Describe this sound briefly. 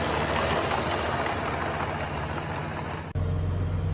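Small bulldozer's diesel engine running under load as it pushes a pile of soil and rocks, with a broad grinding noise over the engine.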